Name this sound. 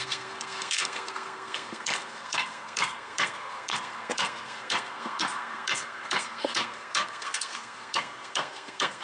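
ratchet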